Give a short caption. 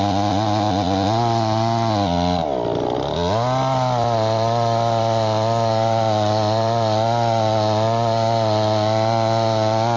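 Petrol chainsaw running at high revs while cutting through the base of slender tree trunks, its engine note wavering under load.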